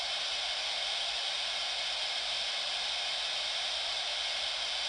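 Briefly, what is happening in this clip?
Steady hiss of an FM ham radio receiver with its squelch open, tuned to the ISS downlink while the station is not transmitting; it comes in suddenly as the astronaut unkeys.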